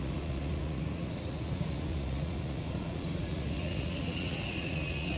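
Steady mechanical drone of a CNC fabric cutting table and its machinery running, with a constant low hum. About four seconds in, a higher-pitched whine joins.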